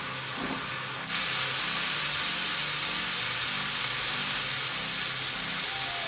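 Stir-fried vegetables sizzling in a frying pan. About a second in, the sizzle turns louder as chopped cabbage goes into the hot pan, and it then holds steady while the vegetables are stirred.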